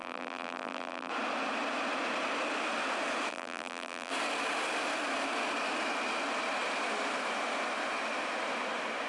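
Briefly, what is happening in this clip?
A tram running along its track, with a steady high whine over the rolling noise.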